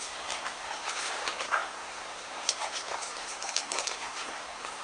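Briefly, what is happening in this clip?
Large kitchen knife cutting into the tough, scaled skin of a big silver carp behind the head: an irregular scatter of faint sharp clicks and scrapes.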